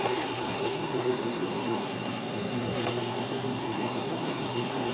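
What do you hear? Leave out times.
Steady machine hum made of several steady tones over a low hiss, with a few faint clicks.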